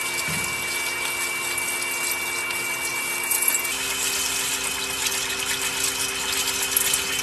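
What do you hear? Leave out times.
A 50 mm indexable insert drill (U-drill) running at about 400 RPM, steadily boring into solid 4140 steel on a large bed mill. Flood coolant is spraying and steel chips are breaking off in a fine crackle.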